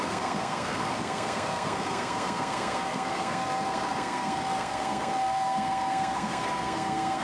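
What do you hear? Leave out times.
Tymi Ustar-102 UV spot coating machine running: steady machine noise with a constant whine held throughout.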